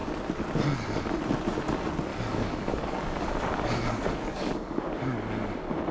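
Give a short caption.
Wind buffeting the microphone of a camera riding along on a fat bike, over the rumble of wide tyres rolling on packed snow.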